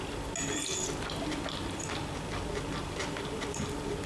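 Metal fork clinking and scraping against a ceramic plate while food is picked up, with the sharpest clicks about half a second in and lighter taps after.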